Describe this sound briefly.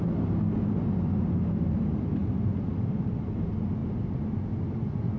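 Audi R8's naturally aspirated 5.2-litre V10 heard from inside the cabin, running at low speed in slow traffic with road noise underneath.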